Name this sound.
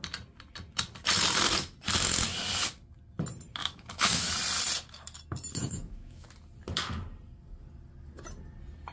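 impact wrench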